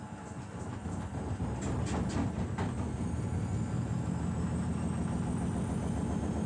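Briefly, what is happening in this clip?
Samsung WF80F5E0W4W front-loading washing machine on a service-mode spin.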